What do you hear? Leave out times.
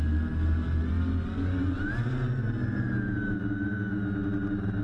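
Electric motors and propellers of a QAV500 FPV quadcopter whining steadily.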